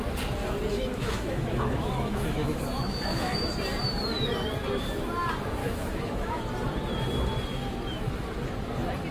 saint remy de provence, market
On the weekly market in between the market stalls that are distributed all over the street and square. The sound of the general atmosphere and a whistling marketeer.
international village scapes - topographic field recordings and social ambiences
Saint-Rémy-de-Provence, France